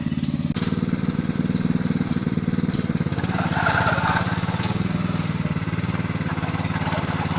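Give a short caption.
Small engine of a motorized hauling cart running steadily under a load of oil palm fruit bunches.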